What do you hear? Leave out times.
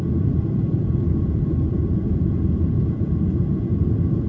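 Steady low rumble of a Boeing 737-800 in flight, its CFM56-7B turbofan engines and the rushing air heard inside the cabin, with a faint steady whine above the rumble.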